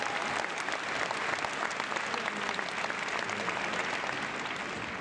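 A large arena audience applauding: dense, steady hand-clapping that begins to fade near the end.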